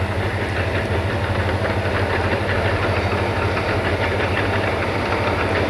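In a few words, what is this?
diesel locomotive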